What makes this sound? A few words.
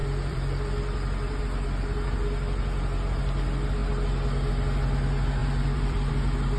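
car engine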